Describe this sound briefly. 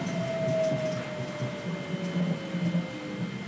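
New Shuttle rubber-tyred people-mover train slowing down, heard from the cab.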